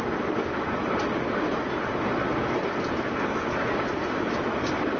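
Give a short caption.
JR East E131 series 600-subseries electric train running at speed: a steady rumble of wheels on rail with a few faint scattered clicks.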